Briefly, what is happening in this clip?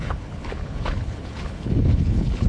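Wind buffeting the microphone, with handling noise.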